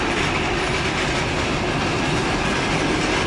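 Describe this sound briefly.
Passenger coaches of a train rolling past along the track, with the steady running noise of wheels on rails, clicking over rail joints and growing slightly louder.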